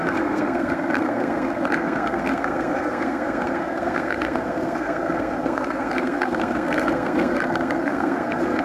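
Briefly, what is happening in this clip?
Steady wind rush and road-tyre noise on the microphone of a camera riding on a road bike at race speed in a group of cyclists, with a few sharp clicks.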